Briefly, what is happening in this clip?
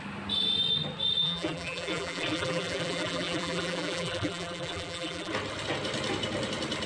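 Sewing machine running steadily, its needle stitching a seam through fabric with a fast, even chatter.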